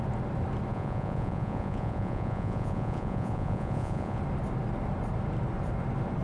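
Boeing 777-300 airliner cabin in cruise: the steady low rush of engine and airflow noise, with a faint constant tone running through it.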